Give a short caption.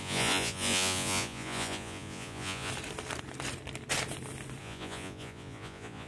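Plastic bags crinkling and rustling as they are handled, in irregular bursts with a few louder rustles.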